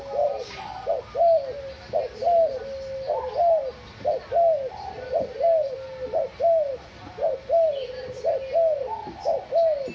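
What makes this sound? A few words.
dove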